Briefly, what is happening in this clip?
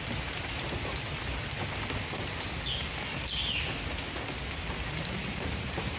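Steady rain falling on forest foliage.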